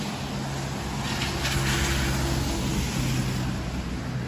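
Heavy rain falling in a thunderstorm, with a steady low mechanical hum, such as an engine, running under it for about three seconds.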